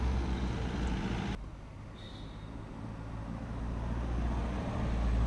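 An SUV driving close past on a wet road, with its engine and tyre noise swelling as it passes. The sound cuts off abruptly a little over a second in, then builds again to a second close pass near the end.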